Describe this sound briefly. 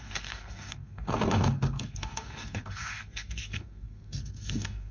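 Paper being handled on a small spiral-bound journal page: irregular rustling, rubbing and tearing of paper scraps and stickers, with frequent short sharp clicks.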